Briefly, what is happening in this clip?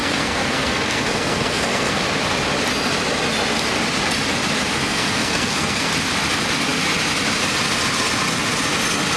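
Freight train cars rolling past at close range: a steady rumble and clatter of steel wheels on the rails.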